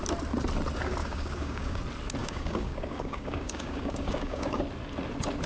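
Mountain bike riding down a dirt trail, heard from a helmet chin-bar camera: a steady wind rumble on the microphone and tyre noise over the dirt, with scattered sharp clicks and rattles from the bike over bumps.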